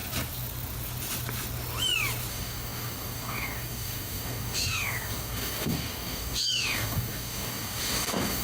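Cat meowing: five short, high-pitched mews, each rising then falling in pitch. Two sharp knocks come in among them, one a little past the middle and one near the end.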